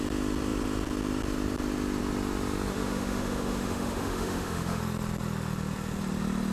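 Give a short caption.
KTM Duke's single-cylinder engine running as the motorcycle is ridden at about 45 km/h, its note rising and falling with the throttle.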